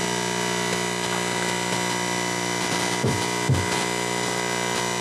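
Steady electrical mains hum on the meeting-room sound system, with two dull thumps a little over three seconds in, about half a second apart.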